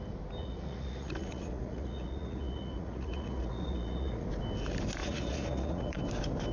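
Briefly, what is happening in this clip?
Train locomotive running, heard from inside its cab: a steady low rumble that gradually grows louder as it gathers speed.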